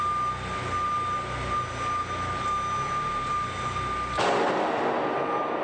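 A forklift runs with a steady high whine. About four seconds in, a stack of heavy Corten steel arcs is pulled over and crashes down in one loud metallic impact that rings on for about a second.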